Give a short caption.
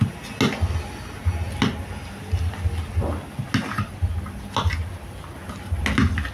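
Metal fork clinking and scraping against a bowl while tossing chopped tomatoes and red onion.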